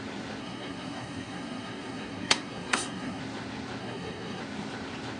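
Two sharp clicks about half a second apart, midway through, over a steady hum and hiss.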